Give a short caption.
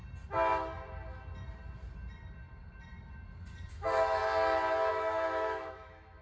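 Diesel locomotive horn on an approaching freight train sounding three blasts.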